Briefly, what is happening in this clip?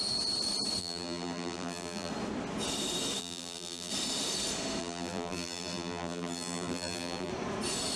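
ICE high-speed train rolling slowly by with a steady low rumble, its wheels squealing on the curved track in several high-pitched tones that come and go.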